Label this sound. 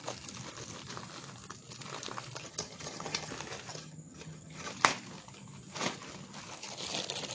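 plastic bag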